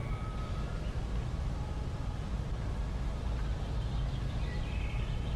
Adenauerweiher, Stadtwald Köln - evening ambience at pond
Stadtwald Köln, at pond Adenauerweiher, ambience /w joggers, a cricket, an aircraft and distant Autobahn traffic noise
(Sony PCM D50, Primo EM172)